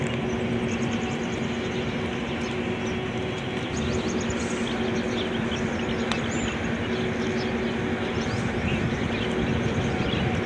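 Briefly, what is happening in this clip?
Steady low mechanical hum with rumble, holding two even tones.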